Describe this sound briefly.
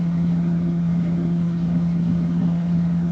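Steady low hum with no other sounds in it.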